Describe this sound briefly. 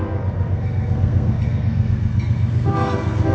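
Diesel freight locomotive's multi-note air horn sounding two blasts over the low rumble of its engine.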